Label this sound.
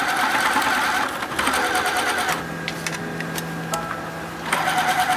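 sewing machine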